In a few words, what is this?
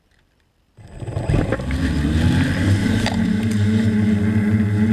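quadcopter drone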